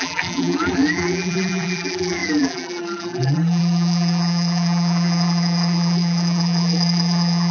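Portable fire-brigade pump engine revving up and down, then held at steady high revs from about three and a half seconds in.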